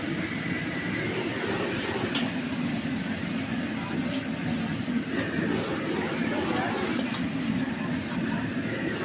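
Octopus pieces sizzling in hot oil in a wok over a gas wok burner running at full flame, a steady rushing noise, with a metal ladle scraping and tapping against the wok a few times as it is stir-fried.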